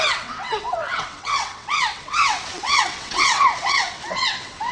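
Chimpanzees pant-hooting: a fast run of short hoots that each rise and fall in pitch, about three a second, with several voices overlapping.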